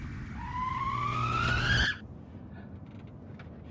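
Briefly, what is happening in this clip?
A car engine sound: a steady engine tone fading away.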